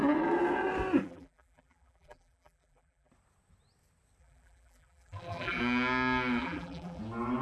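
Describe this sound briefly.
Cattle mooing.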